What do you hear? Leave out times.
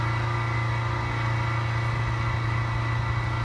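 A motor running steadily: a constant low hum with a steady faint higher whine that does not change in pitch.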